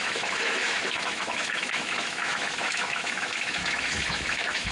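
Pot of chicken soup at a rolling boil, many small bubbles popping steadily, with a few soft low thuds near the end.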